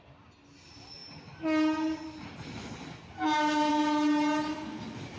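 Indian Railways electric locomotive horn sounding twice, a short blast about one and a half seconds in and a longer one of about a second and a half, as the locomotive passes hauling a freight train. The steady rumble of the goods wagons rolling by carries on after the horn.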